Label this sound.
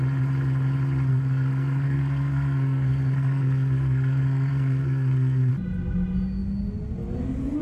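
car engine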